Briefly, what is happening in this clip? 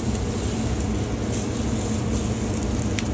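A NY strip steak sizzling steadily on the grate of a charcoal grill over live coals, with a constant low rumble underneath.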